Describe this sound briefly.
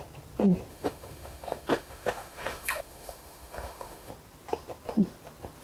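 A person chewing a meal of fried salted fish and fried egg with rice, close to the microphone: quiet chewing with scattered lip smacks and small clicks.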